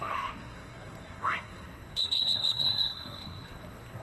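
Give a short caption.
Scattered shouting voices from the sideline and field of a youth football game.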